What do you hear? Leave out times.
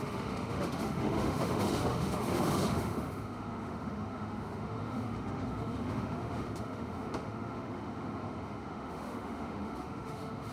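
Steady rumbling wind and movement noise on the microphone as it travels along a road.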